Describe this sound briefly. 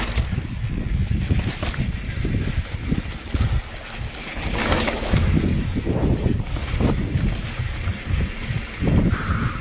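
Mountain bike descending a dry, rocky dirt trail: wind buffeting the microphone over the rumble of knobby tyres on dirt and rock and the knocks and rattles of the bike over bumps.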